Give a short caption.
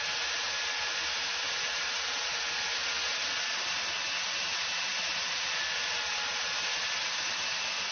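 Handheld electric belt sander, clamped upright as a stationary sander, running steadily while a wooden block is pressed against the moving belt and sanded.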